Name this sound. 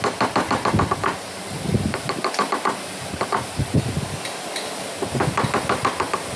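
chisel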